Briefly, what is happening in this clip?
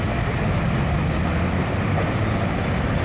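Steady road-traffic and engine noise.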